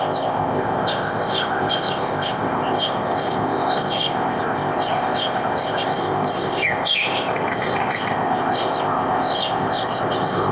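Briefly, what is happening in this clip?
Blue mockingbird singing.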